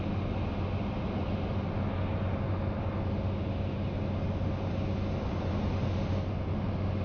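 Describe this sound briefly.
Propeller airplane's engine and propeller droning steadily, heard from inside the cockpit on approach to landing.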